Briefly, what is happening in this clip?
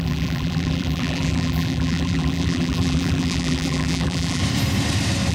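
BNSF diesel-hauled freight train passing close by.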